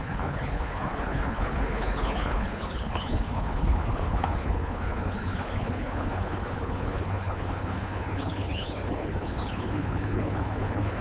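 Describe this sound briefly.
Outdoor pond ambience.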